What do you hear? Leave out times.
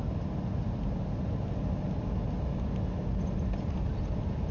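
Steady engine drone and tyre noise inside a semi-truck cab cruising at highway speed, with a low hum that comes and goes.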